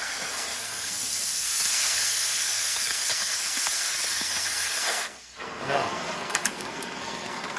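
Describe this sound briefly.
Oxy-acetylene cutting torch hissing steadily as its flame and oxygen jet cut through steel plate, throwing sparks.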